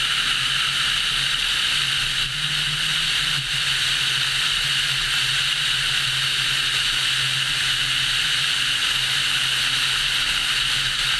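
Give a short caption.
Steady road and wind noise from a car driving at speed, with a low engine drone underneath, heard from a camera mounted on the hood.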